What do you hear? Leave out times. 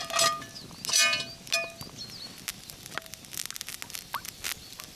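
Cast-iron Dutch oven set down on an iron stand over a wood fire.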